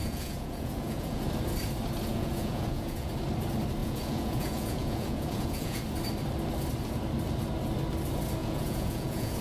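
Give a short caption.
Scania N94UD OmniCity double-decker bus driving, heard inside the passenger saloon: a steady engine and ZF gearbox drone with road noise and frequent small rattles from the body and fittings.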